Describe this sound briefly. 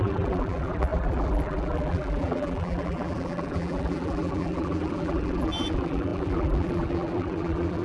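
KTM Duke 250's single-cylinder engine under the rider, pulling away with its pitch climbing through the revs.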